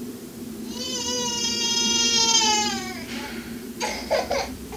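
A faint drawn-out cry lasting about two seconds and falling slightly in pitch at the end, followed by a few short broken sounds, over a low steady hum.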